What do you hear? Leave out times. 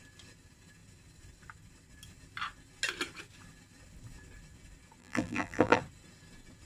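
Metal kitchen utensils clinking and clattering against steel cookware.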